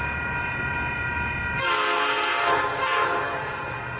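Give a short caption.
Amtrak train leaving with its horn sounding over a steady rumble and several held tones.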